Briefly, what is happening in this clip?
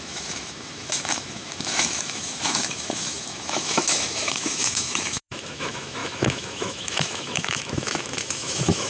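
Rustling in tall grass and brush with scattered, irregular snaps and cracks of dead wood as someone moves through it, handling fallen branches.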